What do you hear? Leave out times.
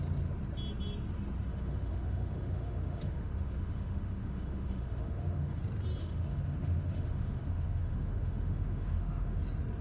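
Steady low rumble of a vehicle driving in city traffic.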